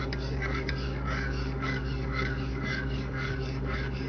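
Metal spoon stirring sugar into coffee in a mug, scraping around the inside in a steady rasp about three times a second, with a few light clinks against the side.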